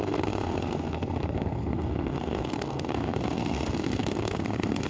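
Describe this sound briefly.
Rocket engines roaring through liftoff and the climb, heard from far off.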